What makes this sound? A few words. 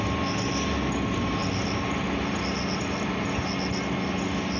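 insect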